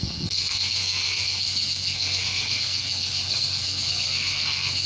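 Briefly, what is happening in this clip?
Insects chirring in the summer vegetation: a steady high-pitched buzz with a fast, even pulse.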